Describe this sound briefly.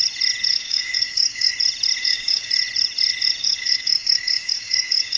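Crickets and other night insects chirping steadily, several calls overlapping.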